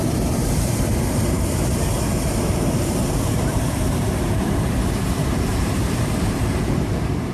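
Hot-air balloon's propane burner firing in one long, loud, steady blast that cuts off near the end.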